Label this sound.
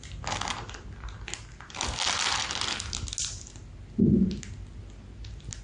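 piping bag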